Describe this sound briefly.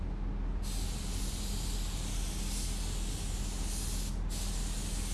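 DeVilbiss gravity-feed spray gun hissing as it sprays primer.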